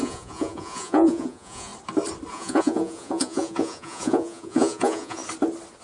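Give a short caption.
Hand threading tool in a die stock being turned over a steel part held in a bench vise.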